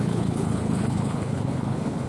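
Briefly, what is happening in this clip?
Road traffic passing: a coach bus, cars and motorcycles, their engines rising and falling in pitch as they go by.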